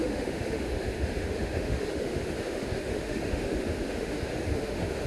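Fast river current rushing steadily: an even watery hiss with a low, flickering rumble underneath.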